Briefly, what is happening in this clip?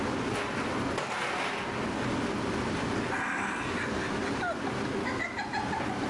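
Steady loud roar of a commercial kitchen's exhaust hood fan, with a few small knocks scattered through it.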